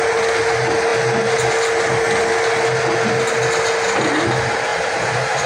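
FLsun Super Racer delta 3D printer running a print: a steady hum with one constant tone, under short, irregular low whirs as the print head moves.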